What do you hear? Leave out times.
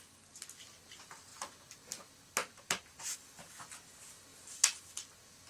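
Irregular light clicks and taps, scattered through a quiet room.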